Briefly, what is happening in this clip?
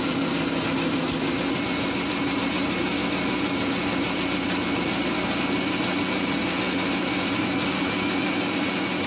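Electric mixer grinder running steadily, grinding mango pieces in its jar.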